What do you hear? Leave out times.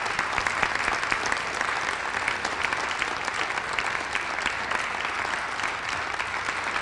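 Audience applauding steadily in a large auditorium.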